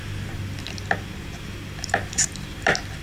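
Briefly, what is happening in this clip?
Knife blade clicking and tapping against a plastic tray as it cuts through set agar-agar fruit jelly: a dozen or so short, sharp, irregular taps.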